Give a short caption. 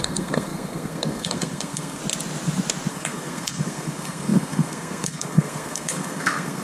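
Split firewood burning in a metal fire-pit bowl, crackling with irregular sharp pops and snaps over a soft steady rush of flame.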